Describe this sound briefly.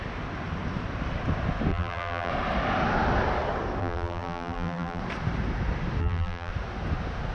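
Street traffic with wind buffeting the microphone.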